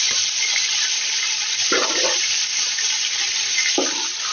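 Chicken pieces frying in hot oil in a metal pot, a steady sizzle, as wet ginger-garlic and tomato paste go in and are stirred through with a spatula; two short louder stirring noises come about two and four seconds in.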